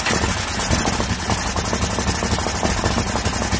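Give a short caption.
2005 Kawasaki Brute Force 750's V-twin engine running steadily, fed fresh gas treated with Seafoam to try to clear a fuel problem.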